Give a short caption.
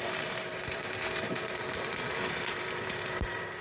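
Stick (SMAW) welding arc from a MultiPro EG 200A-SC IGBT DC inverter welder.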